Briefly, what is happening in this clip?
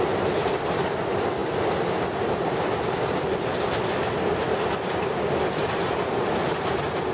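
New York City Subway train of converted R142A cars with an R188 car running past on elevated steel track: a steady rumble with the clatter of wheels over rail joints.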